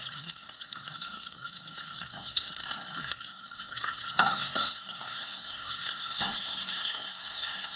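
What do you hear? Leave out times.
Turmeric-coated hard-boiled eggs frying in hot oil in a kadai.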